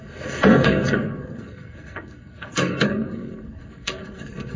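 Sheet-metal tractor dash panel clanking and scraping against the frame as it is worked into place by hand: a sharp clank about half a second in that rings briefly, a second clank about three seconds in, and light taps near the end.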